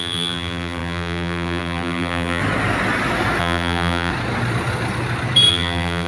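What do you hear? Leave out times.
Motor vehicle engine and road noise, steady and growing louder.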